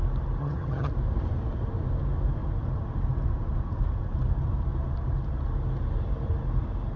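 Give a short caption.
Car driving, heard from inside the cabin.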